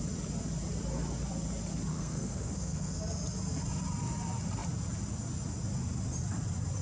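Steady high-pitched drone of an insect chorus, over a steady low rumble.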